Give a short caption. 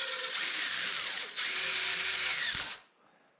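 Power drill with a 7/32-inch bit boring through metal electrical conduit.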